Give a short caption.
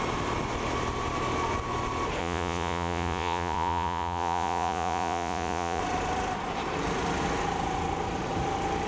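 270 cc four-stroke kart engine running hard on track.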